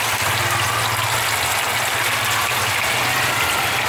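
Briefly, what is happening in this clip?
Hot oil sizzling steadily in a street-cart deep fryer, an even hiss with a steady low hum underneath.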